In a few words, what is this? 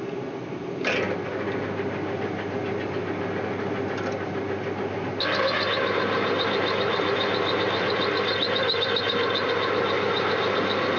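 lathe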